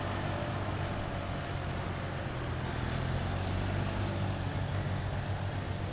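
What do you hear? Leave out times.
Schäffer 2428 mini articulated loader's diesel engine running as the machine drives and works its bucket.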